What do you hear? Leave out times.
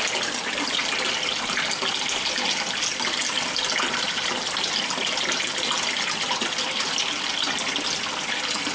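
A thin stream of water pouring from above into an indoor turtle pond, splashing and bubbling steadily at the surface.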